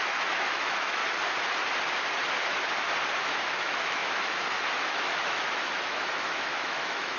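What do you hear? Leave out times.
Rain falling steadily.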